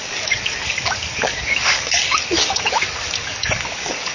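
Water dripping and trickling from a raw whole chicken into a pot of water as it is washed, with scattered small drips and splashes and one sharper drip about one and a half seconds in.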